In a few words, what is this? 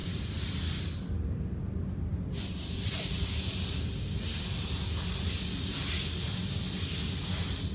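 hiss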